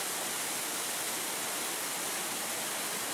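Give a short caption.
Trümmelbach Falls, a glacial meltwater waterfall plunging through a narrow rock gorge, pouring in a dense, steady rush of white water.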